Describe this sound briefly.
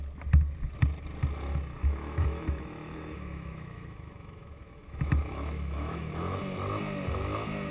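Honda three-wheeler's single-cylinder engine running low.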